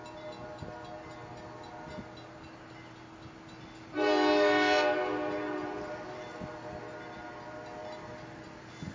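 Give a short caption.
The air horn of CSX road slug 2245 sounding three blasts for a grade crossing: long, short, long.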